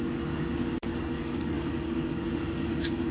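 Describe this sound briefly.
Steady cabin noise of a jet airliner in flight just after takeoff: a low rumble with a steady hum.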